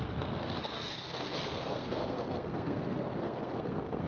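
Steady rush of wind over the microphone on a moving motorcycle, with the engine running underneath.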